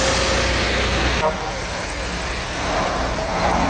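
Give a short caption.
Roadside traffic noise.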